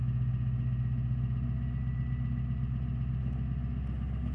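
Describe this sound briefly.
Ford 7.3 PowerStroke V8 turbodiesel, fitted with a Holset HX50 turbo and dual 5-inch exhaust, running steadily.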